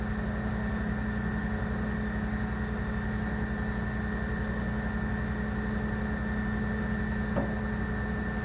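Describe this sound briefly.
Fire engine's engine running steadily to drive the pump feeding the hose line: an even, unchanging drone with a steady high whine above it and a few faint knocks.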